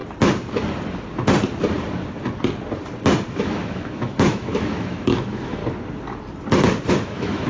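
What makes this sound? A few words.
fireworks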